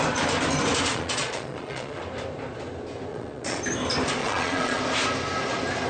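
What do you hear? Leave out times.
Inclined elevator car at its lower landing.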